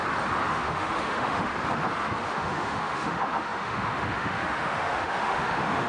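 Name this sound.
train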